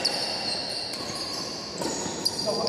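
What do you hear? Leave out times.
Badminton rally on an indoor court.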